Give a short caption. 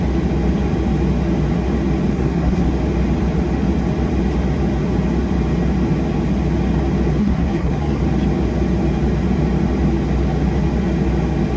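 Boeing 737-800 airliner heard from inside the passenger cabin: the steady, loud drone of its CFM56-7B jet engines and airflow, holding an even level with no rise or fall.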